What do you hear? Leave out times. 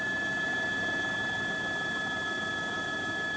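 Aircraft engine running steadily.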